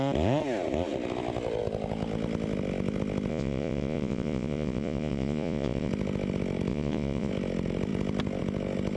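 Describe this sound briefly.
Chainsaw running at full throttle, cutting a Humboldt felling notch into a large fir trunk. The engine pitch dips and rises as the chain bites into the wood, with short rises and falls in speed.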